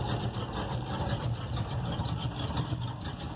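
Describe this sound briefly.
1978 Chevrolet farm truck's engine idling steadily at about 500 rpm while it warms up after a cold start.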